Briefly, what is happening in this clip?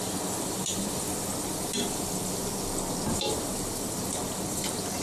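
Corn dogs deep-frying in a pan of hot oil, a steady quiet sizzle, with a few sharp clicks of a metal fork against the pan as they are hooked out of the oil.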